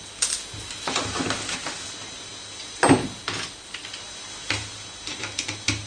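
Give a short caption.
Scattered small clicks and taps.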